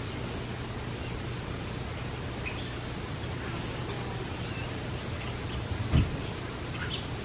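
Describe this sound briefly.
Steady high-pitched chorus of insects, like crickets, with a low background hum and a few soft low thumps.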